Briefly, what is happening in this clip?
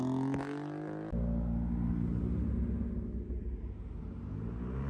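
Cars driving past one after another, their engines revving.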